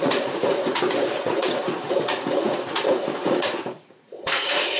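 Motorised walking mechanism of an Imaginext Mega Apatosaurus toy dinosaur running: a steady whir with a click about every two-thirds of a second as the legs step. It stops briefly about four seconds in, then starts again near the end.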